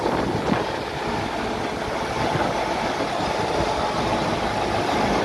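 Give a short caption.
Engine of the BBÖ 2093.01 narrow-gauge diesel-electric locomotive running steadily close by, growing gradually louder, with a faint steady whine in it.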